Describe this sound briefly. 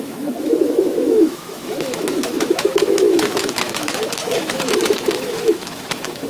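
A flock of domestic pigeons, Macedonian dunek, cooing continuously in low warbling calls that overlap. A few sharp clicks break in now and then.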